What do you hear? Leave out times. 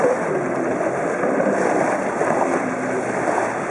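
Jet ski running at speed close by, its engine hum mixed with the steady rushing hiss of spray and churned water.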